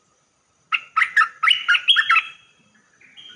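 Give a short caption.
Caged decoy bulbul singing two phrases of quick chirping notes.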